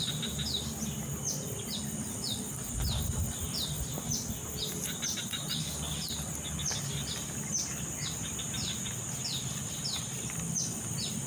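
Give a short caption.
Swamp-side ambience.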